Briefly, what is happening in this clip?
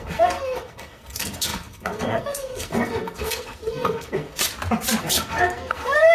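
Dog moaning and whining in repeated rising-and-falling calls, with a few short sharp yelps among them.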